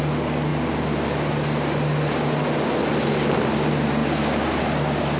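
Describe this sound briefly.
Steady drone of a train at close range, with an even low hum underneath and no breaks or clicks.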